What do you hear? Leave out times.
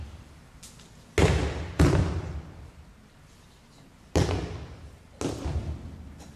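Aikido breakfalls.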